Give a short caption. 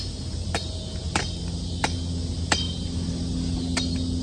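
Machete blade chopping and shaving at a wooden stick to sharpen it into a spear.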